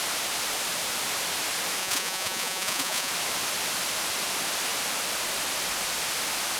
Waterfall in La Palma island (Bosque de Los Tilos)
This is one of the very few Canarian permanent waterfalls. It is located in Los Tilos Forest, a Biosphere Reserve within Las Nieves Natural Park in La Palma (Canary Islands, Spain). It's about 25 meters high and flows into a gorge covered by a thick laurel forest (laurisilva), a tropical ecosystem full of trees and ferns resembling Jurassic Park.
Recorded with Sony PCM-D50's stereo mic.